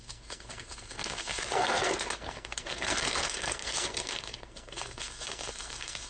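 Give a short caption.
Plastic zip-top bag crinkling and rustling as it is handled, with black pepper being shaken into it from a shaker in short bursts.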